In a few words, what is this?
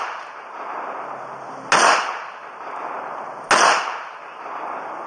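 pistol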